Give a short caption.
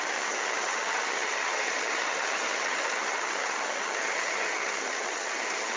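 Steady, featureless hiss with a few faint ticks and nothing else: the noise floor of a silent home-movie film transfer.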